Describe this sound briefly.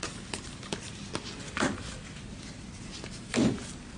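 2020 Bowman baseball cards flipped one by one through a stack in the hands: quiet sliding with sharp clicks at irregular intervals.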